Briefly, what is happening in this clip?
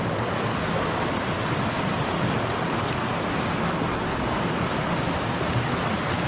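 Steady rush of river water tumbling over waterfalls and rapids.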